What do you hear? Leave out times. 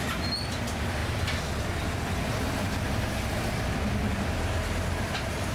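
Steady road traffic: a continuous low rumble of motor vehicles running past.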